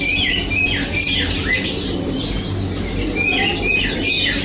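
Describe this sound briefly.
Many small caged birds chirping and squawking over one another in quick, short, falling calls, over a steady low hum.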